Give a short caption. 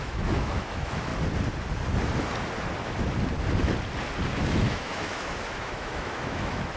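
Sea waves washing on the shore, with gusts of wind buffeting the microphone.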